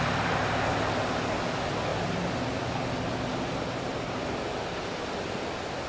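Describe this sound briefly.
Cars and pickup trucks driving through standing floodwater, their tyres throwing up spray with a rushing hiss that swells as each vehicle passes, and engines humming underneath.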